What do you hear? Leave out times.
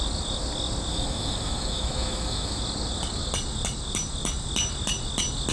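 Crickets chirring steadily and high.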